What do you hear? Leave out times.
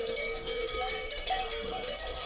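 Herd of cows walking with cowbells on their collars, the bells clanking continuously, while cows moo.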